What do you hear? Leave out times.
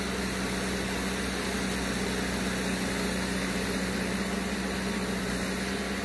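Diesel engine of heavy farm or earthmoving machinery running steadily at a constant speed.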